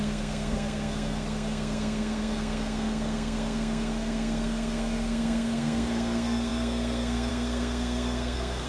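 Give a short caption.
Alexander Dennis Enviro200 bus's engine and cooling fan heard from inside the rear of the passenger saloon: a steady drone with a strong humming tone.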